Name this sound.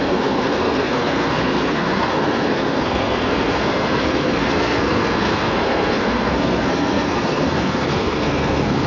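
freight train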